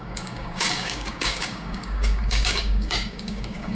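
Utility knife blade cutting and scraping away melted plastic from an e-paper display's plastic back casing, with a few sharp clicks as the blade catches and snaps through the plastic.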